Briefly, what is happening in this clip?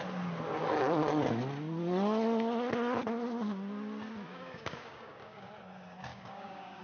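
Audi S1 RX quattro rallycross cars with 600 hp turbocharged four-cylinder engines accelerating hard past in several runs, engines revving up and dropping back through gear changes. A few sharp bangs from the anti-lag system and some tyre squeal.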